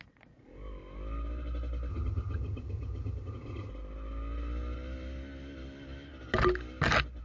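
Motorcycle engine running steadily under way, with low wind rumble on the microphone; it comes in about a second in after a couple of faint clicks. Near the end, two loud sharp knocks half a second apart.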